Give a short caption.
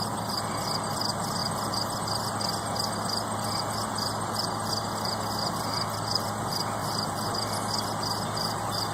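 Insects trilling in the garden.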